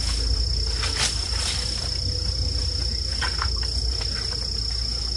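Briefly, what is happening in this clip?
Insects stridulating in one steady, unbroken high-pitched drone, over a low rumble, with scattered sharp knocks or taps.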